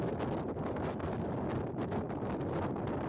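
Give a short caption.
Steady running noise of a passenger train, heard from an open coach door: wheels rumbling on the rails, with wind buffeting the microphone.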